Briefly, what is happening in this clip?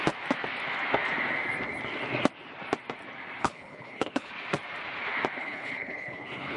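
Fireworks display.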